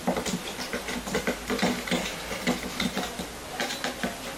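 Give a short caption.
Wooden mixing stick stirring coloured water in a small cup, making faint, irregular clicks as it knocks against the cup's sides.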